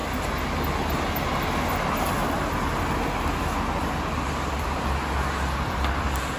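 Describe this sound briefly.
Open-air street ambience: a steady low rumble of road traffic.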